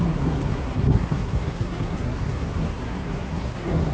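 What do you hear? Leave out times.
Heavy rain falling steadily.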